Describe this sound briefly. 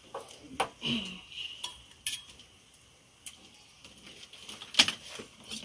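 Steel bowl and utensils clinking and tapping as chopped onion goes into a kadhai of boiling water: a handful of sharp clinks spread out.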